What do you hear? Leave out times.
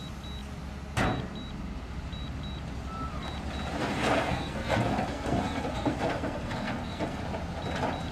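Heavy diesel machinery working: a dump truck and a wheel loader run steadily, and loose rock clatters and rumbles as it slides off the tipped truck bed. A faint high reversing alarm beeps at an even pace through most of it.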